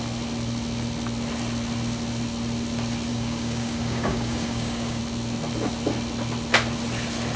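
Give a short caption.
Steady mechanical hum, such as a fan or other running appliance.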